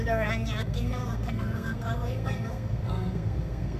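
Steady low rumble of a car driving, engine and road noise heard from inside the cabin. A voice talks over it for the first couple of seconds.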